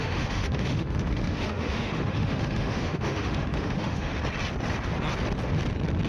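Steady wind rushing over the microphone of a Yamaha R15 motorcycle being ridden, with the bike's running sound underneath.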